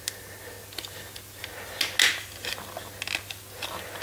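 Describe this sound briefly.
Small plastic clicks and ticks as the lens is worked out of the soft plastic frame of a pair of sports sunglasses.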